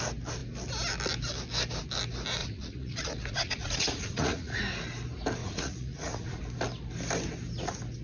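Skateboard knocking and scraping on a grass lawn during kickflip attempts, with two loud thuds close together about halfway through as the board comes down. A steady low hum runs underneath.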